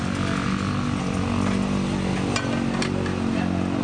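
Motorcycle engine running steadily, with a couple of light clicks from tire tools about two and a half and three seconds in.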